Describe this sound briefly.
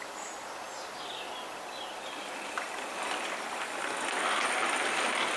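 Model BR Standard 4MT tank locomotive and tank wagons running along OO gauge track. The wheel rumble grows louder as the train comes closer.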